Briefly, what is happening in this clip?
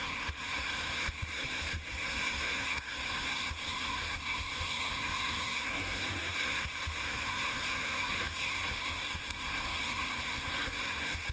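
Racing go-kart engine heard close up from the driver's seat, running hard around the track. It stays loud throughout, with its pitch rising and falling repeatedly as the kart goes through the laps.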